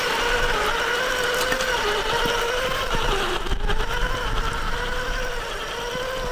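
Traxxas TRX-4 Sport RC crawler's sensored brushless motor and geared drivetrain whining as it climbs wet rock. The pitch wavers up and down with the throttle and dips about three seconds in, over a low rumble with scattered ticks.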